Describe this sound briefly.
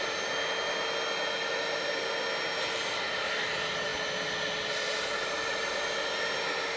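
Portable vacuum cleaner running steadily with a high motor whine, its upholstery nozzle drawn over a fabric car seat.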